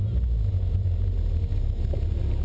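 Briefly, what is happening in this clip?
1979 Volkswagen Golf GTI's engine under race load, heard from inside the cabin as a loud low drone.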